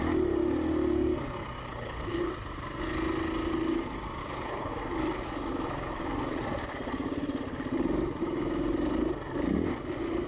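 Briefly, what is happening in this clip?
Single-cylinder four-stroke dirt bike engine under way.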